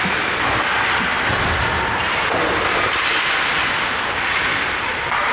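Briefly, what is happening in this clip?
Ice hockey play in an indoor rink: skates scraping the ice.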